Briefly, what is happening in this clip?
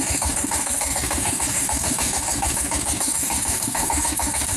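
Walking tractor's engine running steadily, with an even, rapid beat of firing strokes.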